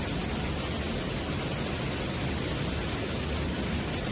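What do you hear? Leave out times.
Heavy rain pouring down onto wooden decking and trees, a steady, even hiss that holds at the same strength throughout.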